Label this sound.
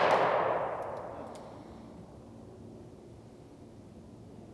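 gunshot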